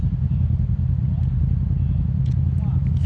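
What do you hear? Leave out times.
Side-by-side UTV engine running on a rock ledge.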